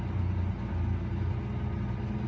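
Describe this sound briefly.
A tractor engine runs steadily under load, pulling a tile plow that lays drain tile. The low engine drone holds an even pitch and level.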